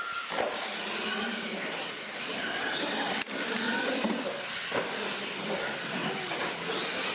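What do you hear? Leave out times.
Indistinct voices of people talking in a large hall, with no clear words.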